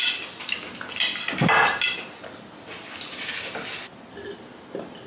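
A ceramic plate clinking and clattering against a table as it is moved and set down, with a few sharp knocks in the first two seconds, the loudest near the end of them. A soft paper-napkin rustle follows.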